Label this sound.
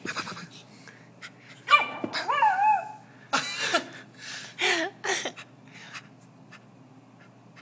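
dog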